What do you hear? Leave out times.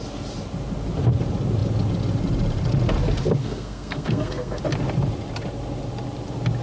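Car cabin noise with the engine running low and a scattered series of sharp clicks and knocks from the car's controls.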